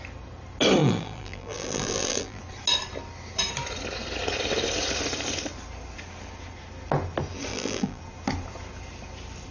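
A metal spoon and a wooden ice-cream stick clinking and scraping against glass mixing bowls of melted ice cream, in scattered short knocks. About half a second in there is one loud sudden noise.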